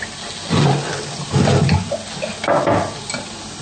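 Wooden spoon stirring water in a glass measuring jug to dissolve yeast and sugar, the liquid swishing, with two sharp knocks of the spoon against the glass a little under three seconds in.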